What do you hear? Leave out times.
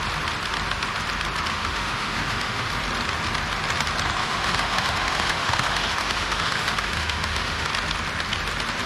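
HO-scale model trains rolling on sectional track: a steady rattling hiss of metal wheels on rails with faint clicks at the rail joints.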